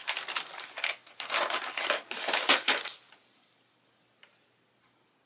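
Clatter of small hard objects, pens and craft tools rattled as one is picked out, stopping about three seconds in; one light tick follows.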